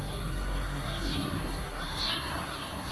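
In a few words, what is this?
bird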